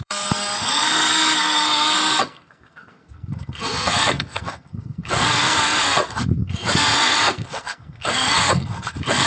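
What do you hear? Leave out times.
Small bench drill press running in several spells with short bursts between, its motor whine sagging in pitch each time the bit is pressed into the wood.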